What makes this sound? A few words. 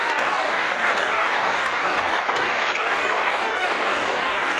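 applause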